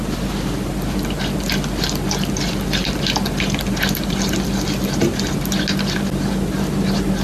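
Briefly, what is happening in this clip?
Silicone spatula stirring egg yolks into a thick soufflé base of flour, milk and butter in a metal saucepan.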